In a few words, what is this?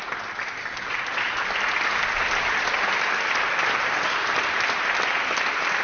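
audience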